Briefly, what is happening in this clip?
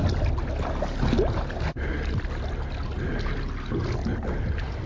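Seawater splashing and sloshing as whole albacore tuna are dunked and swished alongside a boat to rinse off the blood after bleeding.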